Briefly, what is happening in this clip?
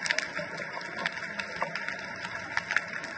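Underwater ambient sound picked up by a GoPro in its waterproof housing: a steady hiss with frequent, irregular sharp clicks and crackles.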